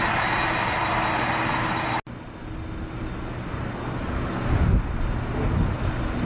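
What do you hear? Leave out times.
Airbus A310-300 jet engines running with a steady roar and a high, steady whine as the airliner rolls along the runway, with gusty wind rumbling on the microphone.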